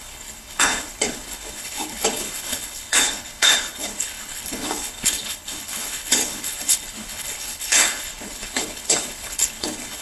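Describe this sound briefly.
A steel ladle stirring onions and dried red chillies frying in oil in a steel kadai, with sharp, irregular clinks of the ladle against the pan over a faint sizzle.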